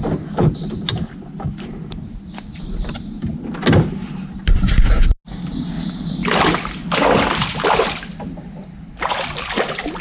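Knocks and bumps against a plastic fishing kayak's hull as gear and rod are handled, with a strong thud about three and a half seconds in and a heavy bump a second later. Bursts of hissing, rustling noise follow between them.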